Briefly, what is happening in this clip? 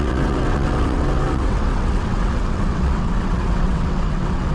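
Straight-piped BMW E92 M3's 4.0-litre V8 heard from the cabin, pulling under load with its note climbing slowly.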